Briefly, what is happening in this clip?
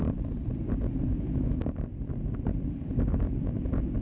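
Wind buffeting the microphone of a GoPro Hero Session on a moving road bike, over a steady low rumble of tyres on the road, with frequent short clicks and knocks from the bicycle.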